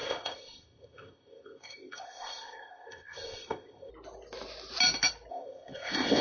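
Metal spoon scraping and clinking against a bowl while eating, with one sharp clink about five seconds in. Near the end comes a louder stretch of rustling and bumping, as things on the table are handled.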